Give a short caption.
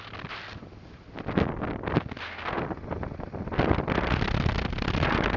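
Wind buffeting the microphone of a helmet camera on a moving motorcycle.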